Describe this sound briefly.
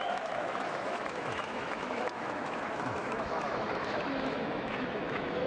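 Gala audience applauding steadily.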